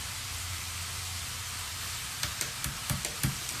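Steady sizzling hiss of food frying, with a few light clicks or pops in the second half.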